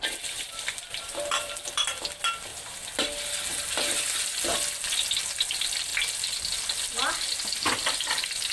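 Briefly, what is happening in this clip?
Chopped shallots, garlic, chili and ginger sizzling and crackling in hot oil in a wok.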